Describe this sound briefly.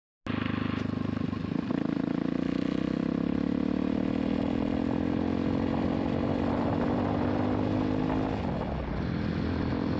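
Hawk 250 motorcycle being ridden, its engine pulling up through the gears.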